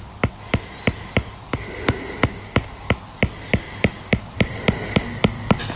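Stylus tip tapping on an iPad's glass screen, about three light, evenly spaced taps a second, as short fur strokes are painted.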